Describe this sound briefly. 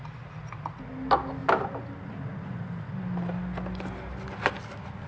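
Scattered light clicks and knocks of gloved hands handling an oil filter element and its cardboard box.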